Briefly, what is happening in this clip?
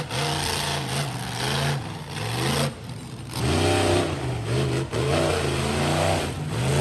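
Monster truck's engine revving hard, its pitch climbing and falling again and again with the throttle.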